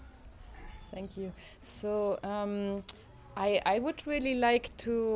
Chipata, Lusaka, Zambia - Ad hoc radio workshop in the yard...
...i took out my recorder when the women introduced us singing... and a radio workshop began...
30 November 2012, 10:40